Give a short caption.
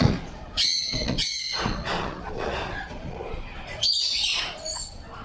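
A series of high-pitched, harsh animal calls with several overtones.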